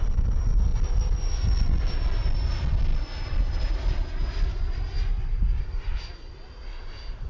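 Twin Schübeler electric ducted fans of a large RC Boeing 777-9X model airliner in flight: a high steady whine that falls slowly in pitch, over heavy gusting wind rumble on the microphone.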